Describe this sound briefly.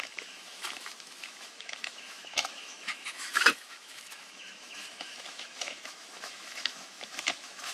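Rustling of dry leaf litter with scattered sharp clicks and snaps.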